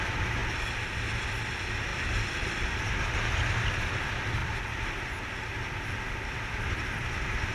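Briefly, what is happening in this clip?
Wind rushing over the camera microphone during paraglider flight.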